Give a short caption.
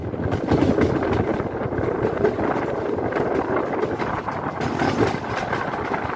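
Running noise of a moving passenger train, heard from the coach: a steady rumble with many short rattles and clicks from the wheels on the track.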